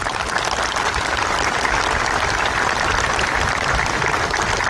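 Crowd applauding: a dense, steady clapping.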